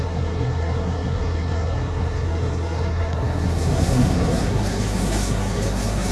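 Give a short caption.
Diesel engine of a SealMaster SP 300 Dual sealcoating machine running steadily while the machine drives and turns.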